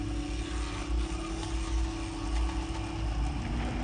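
O gauge model train running along the track: a steady hum with a low rumble underneath.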